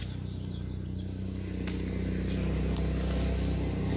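A steady low engine hum that grows gradually louder, with a few sharp light clicks about two, three and four seconds in.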